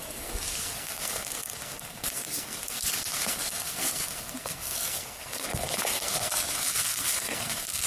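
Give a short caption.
Irregular rustling and crinkling from gloved hands picking chanterelles and brushing them clean among dry moss, twigs and grass, coming in uneven bursts with louder stretches now and then.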